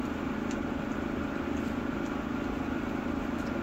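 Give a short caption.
Steady low hum of background noise, unchanging throughout, with a few faint scattered clicks.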